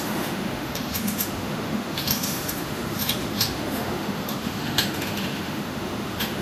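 Irregular light clicks and clinks, a dozen or so, over a steady background hiss.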